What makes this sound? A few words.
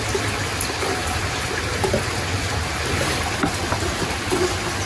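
food dropping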